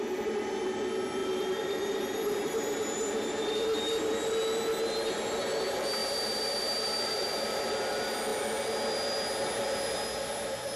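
Kingtech KP60 model turboprop turbine running and spooling up: its whine rises steadily in pitch under a steady drone from the turbine and five-blade propeller. It fades out near the end.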